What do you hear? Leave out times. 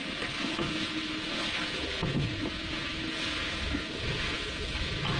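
Bent hairpin wires scraping and clicking in a door lock's keyhole as the lock is picked: scattered sharp little clicks over a steady hiss.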